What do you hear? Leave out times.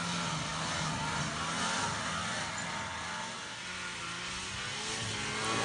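1979 Ski-Doo Citation 300 snowmobile's two-stroke engine running under a rider, its pitch rising and falling again and again as the throttle is worked.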